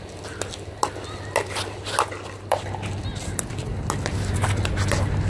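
Pickleball dink rally: sharp pops of paddles hitting the hollow plastic ball and the ball bouncing on the court, about one to two a second at an uneven pace.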